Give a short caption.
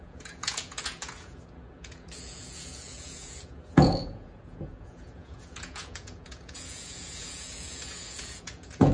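Aerosol spray paint can hissing in short and longer bursts.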